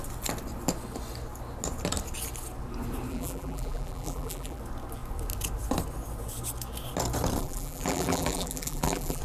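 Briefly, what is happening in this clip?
Loose cardboard jigsaw puzzle pieces rummaged by hand and let fall back into a cardboard box lid: dry clicking and rustling in bursts.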